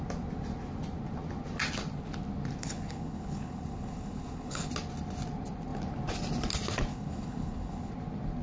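Scattered rustles and clicks of a toy train's packaging and paper leaflet being handled, loudest in a cluster about six and a half seconds in, over a faint steady hum.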